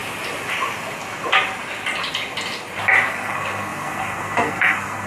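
Papri made from samosa pastry sheet frying in a wok of hot oil: a faint steady sizzle, broken by three or four sharp clicks, the loudest about two and a half seconds in.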